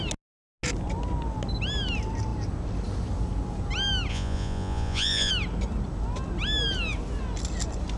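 A hawk calling: five short, mewing calls about a second or two apart, each rising then falling in pitch, the loudest about four and a half seconds in.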